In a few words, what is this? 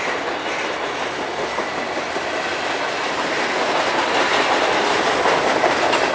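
freight train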